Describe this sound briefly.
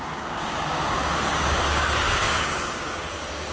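Road traffic.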